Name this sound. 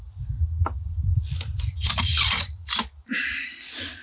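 rifle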